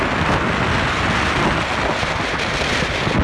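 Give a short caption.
Wind buffeting the microphone of a phone held in a moving car, over steady road noise from the car.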